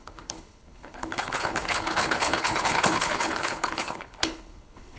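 Sewing machine stitching a seam: a fast, even rattle of the needle for about three seconds, with a click before it starts and another as it stops.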